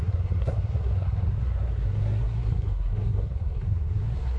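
Small Suzuki motorcycle's engine running steadily while riding, with a single sharp click about a second in.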